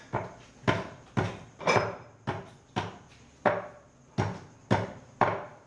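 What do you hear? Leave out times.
Butcher's cleaver chopping on a block.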